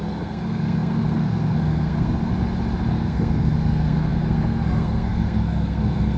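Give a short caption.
Medium-duty bucket truck's engine running steadily, powering the hydraulics while the aerial boom is raised.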